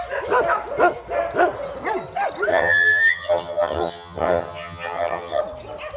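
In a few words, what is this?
dog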